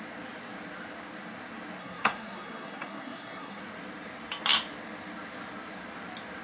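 Two sharp clinks on a stainless steel mixing bowl, about two and a half seconds apart, while fish is dredged in cornstarch in it. Under them runs a steady low hum.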